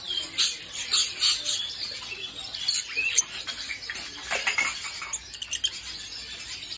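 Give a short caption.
Many small caged birds, budgerigars and other parakeets among them, chirping and chattering in quick, overlapping short calls.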